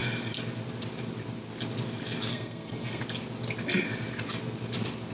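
A person chewing a mouthful of bacon burger close to the microphone: a run of small wet mouth clicks and smacks, with one louder click about three and a half seconds in.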